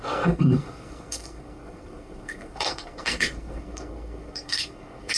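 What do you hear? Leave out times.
Metal airsoft rifle parts clicking and knocking as they are handled and fitted together.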